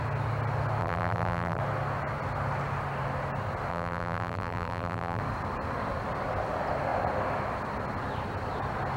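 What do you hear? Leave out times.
Outdoor ambience.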